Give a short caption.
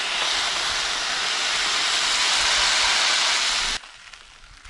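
Coral trout wings sizzling loudly as they fry in soy sauce and oil in a pan.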